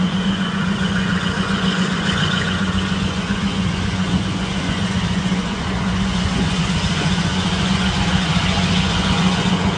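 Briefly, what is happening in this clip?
Class 42 Warship diesel-hydraulic locomotive's engines working steadily under load, heard from an open carriage window behind it.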